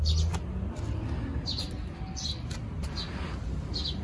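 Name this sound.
bird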